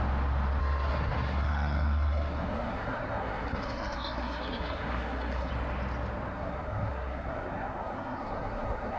Leliūnai, Lithuania, traffic
just heavy traffic...